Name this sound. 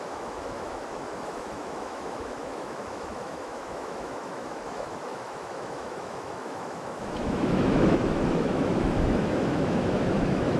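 stream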